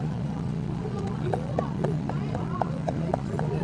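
Indistinct voices of people talking, over a steady low hum, with a few sharp knocks in the second half.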